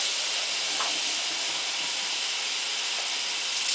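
Water running steadily from a kitchen tap into the sink.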